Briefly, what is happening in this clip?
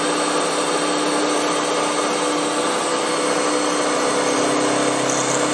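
Milling machine spindle running at raised speed, its 2 mm end mill cutting the back of the insert pocket in a steel lathe parting blade: a steady, even whine with cutting noise.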